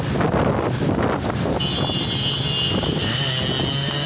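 Several motorcycle engines running at road speed, with wind buffeting the microphone. A steady high-pitched tone joins about two seconds in and holds.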